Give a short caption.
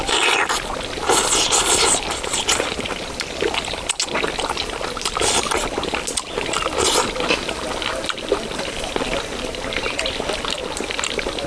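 Close-up eating sounds: chewing and lip-smacking on roast chicken eaten by hand.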